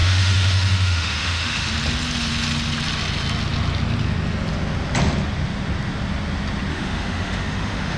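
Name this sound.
diesel engine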